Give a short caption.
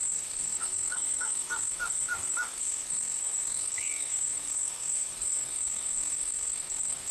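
Blue-crowned trogon singing.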